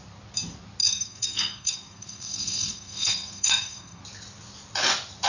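Puffed rice (muri) rustling and crackling as a hand tosses and stirs it in a glass bowl, in short irregular bursts, the loudest about halfway through.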